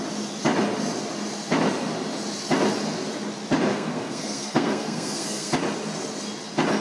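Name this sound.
pile driver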